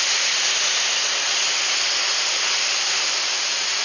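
Marinated chicken strips sizzling steadily in avocado oil on a hot flat-top griddle.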